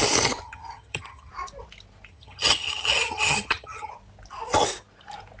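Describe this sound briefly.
Close-miked eating sounds.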